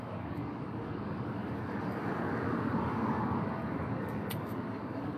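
City street ambience: a steady hum of traffic and street noise that swells around the middle, as if a vehicle passes, with a couple of short sharp clicks near the end.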